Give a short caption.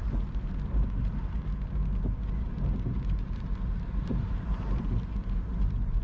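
A car driving on a wet road in the rain: a steady low rumble of tyres and engine, with many small ticks of raindrops throughout.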